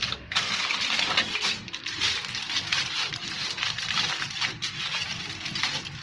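Aluminium foil crinkling and crackling without a break as hands fold and press it around a roll.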